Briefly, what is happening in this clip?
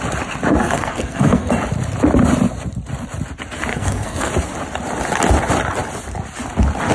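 A dog nosing and digging through a cardboard box stuffed with plastic bags, bubble wrap and packaging to find hidden kibble: irregular rustling and crinkling of plastic, with sharp crackles and knocks.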